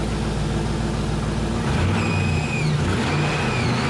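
Land Rover V8 engine idling, then revved by hand at the throttle in about three short blips starting about two seconds in. A high whistle rises and falls with the revs, which the owner puts down to the belts.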